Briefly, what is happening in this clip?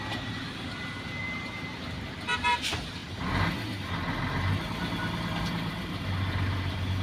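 Isuzu Giga truck's 6WA1 inline-six diesel engine running on the road, heard from inside the cab.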